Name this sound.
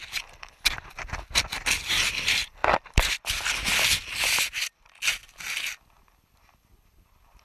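snow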